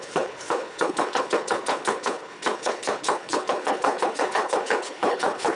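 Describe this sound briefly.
Kitchen knife chopping onions fast on a wooden cutting board.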